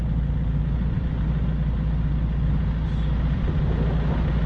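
Hidromek backhoe loader's diesel engine idling steadily with its front loader raised.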